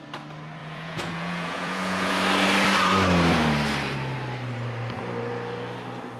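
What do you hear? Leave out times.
Classic Mini's four-cylinder engine driven hard past at close range on wet tarmac, with tyre hiss.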